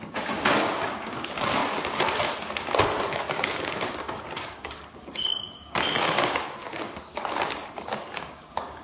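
A plastic bag of hamster food crinkling and rustling as it is handled, with some thumps and taps.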